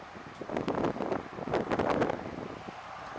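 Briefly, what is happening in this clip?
Outdoor wind buffeting the microphone over vehicle noise.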